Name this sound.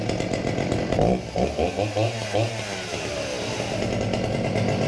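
chainsaw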